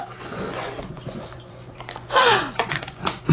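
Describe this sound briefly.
A person slurping instant ramen noodles in quick pulls.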